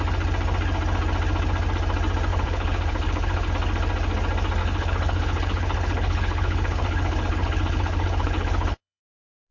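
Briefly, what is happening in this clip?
Tractor engine running steadily at idle.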